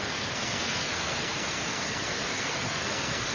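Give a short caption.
Steady, loud roar of water jetting from Tarbela Dam's outlets and crashing into a great cloud of spray.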